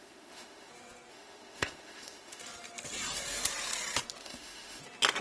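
A taped cardboard mailer being pried open by hand: a single click about one and a half seconds in, scraping and rustling of cardboard around the middle, and sharper tearing of tape near the end.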